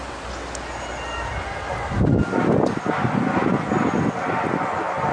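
Wind rumbling on the microphone over distant truck traffic, with a loud thump about two seconds in, then a run of short irregular sounds.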